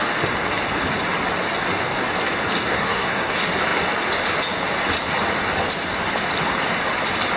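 Steady noise of running water in a cave passage, with scattered light clicks of boots stepping on loose rocks.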